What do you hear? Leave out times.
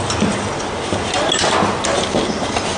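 Irregular clicks, taps and light scraping of stiff 2.5 mm copper wire being threaded into an opened inverter welder, knocking against its metal casing and internal parts.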